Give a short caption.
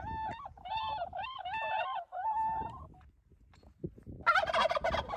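Loud bird calls.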